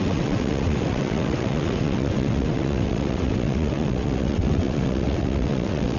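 Surf breaking and washing on a beach in a steady rush, with wind buffeting the microphone.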